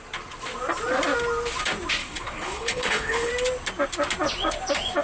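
Domestic chickens in a wire coop calling: two drawn-out notes, then a quick run of short clucks near the end, with a few sharp clicks between.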